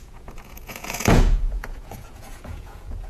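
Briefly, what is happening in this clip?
A skid plate being pulled off the underside of a front bumper, tearing free of double-stick tape.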